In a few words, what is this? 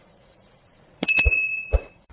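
insects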